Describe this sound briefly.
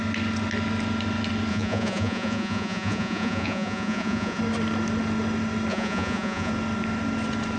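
Steady low mechanical hum, with sharp clicks now and then from steel pétanque boules striking during play.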